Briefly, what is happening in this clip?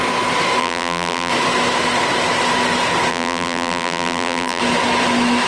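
GE C44-9W diesel-electric locomotive running at speed under power: a steady engine drone with a few held tones that drift slowly in pitch, mixed with a constant rush of air from a car driving alongside.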